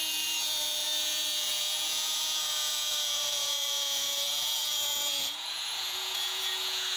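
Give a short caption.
Handheld electric power tool spinning a pink mounted grinding stone against a steel knife blade: a steady motor whine over a grinding hiss.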